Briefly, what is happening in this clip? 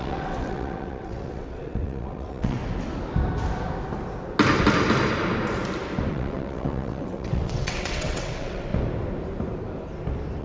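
Voices talking indistinctly in a large echoing hall, with scattered thuds and knocks.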